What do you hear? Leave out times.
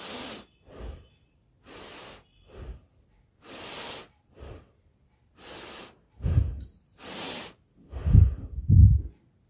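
A woman sniffing and breathing hard through her nose again and again.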